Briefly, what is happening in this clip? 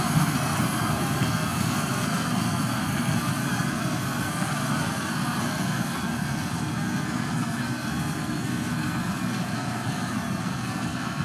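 Case IH 2388 Axial-Flow combine running as it harvests corn: a steady engine and machinery noise that slowly fades as the combine moves away.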